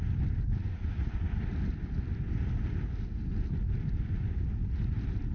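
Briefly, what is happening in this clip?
Storm wind buffeting the action-camera microphone in a blizzard: a loud, ragged low rumble that never lets up.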